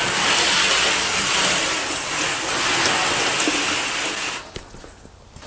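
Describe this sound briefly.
Water from a garden hose spray nozzle hitting a pickup truck bed, rinsing off soap.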